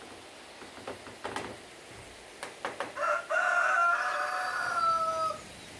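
Rooster crowing once, a long held call of about two and a half seconds that falls slightly at the end, after a few short clicks.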